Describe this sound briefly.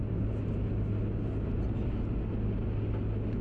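Interior noise of a vehicle driving in high winds: a steady rush of wind and road noise.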